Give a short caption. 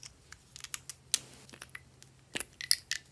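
Small plastic lipstick-style tubes clicking and rattling against each other as they are handled: a string of sharp clicks.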